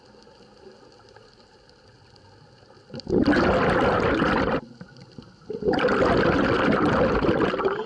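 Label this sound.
scuba regulator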